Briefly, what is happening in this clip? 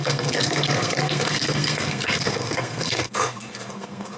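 Hands washing green bananas and a root tuber in water in a metal pot: water sloshing and splashing, with the produce rubbing and knocking against the pot in irregular clicks.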